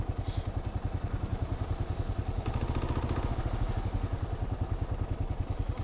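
Motorcycle engine ticking over at low revs while creeping in slow traffic, with a steady, even pulsing exhaust beat.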